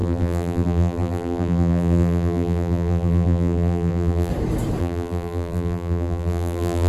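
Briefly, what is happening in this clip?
Cabin sound of a 2015 Nova Bus LFS city bus.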